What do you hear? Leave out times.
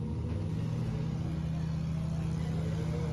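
Four-cylinder demolition derby cars' engines running together.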